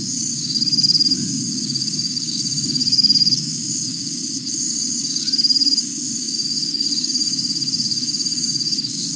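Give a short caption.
Night chorus of insects.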